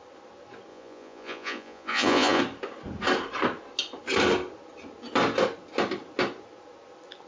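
Handling noise: about ten irregular knocks and clatters as an XT60 connector and its wires are shifted about in a bent sheet-metal holder, with a longer clatter about one and a half seconds in and the loudest knock around the middle.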